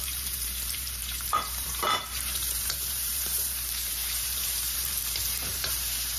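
Sliced onions and ginger sautéing in an aluminium wok, with a steady sizzle. A wooden spatula stirring them knocks and scrapes against the pan now and then, loudest about one and a half seconds in.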